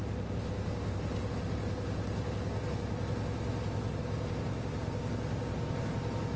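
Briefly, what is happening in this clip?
Cabin sound of a KiHa 40 series diesel railcar under way.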